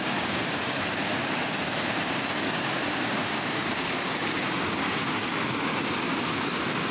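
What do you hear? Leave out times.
Mountain river in spring rushing over rocks in whitewater.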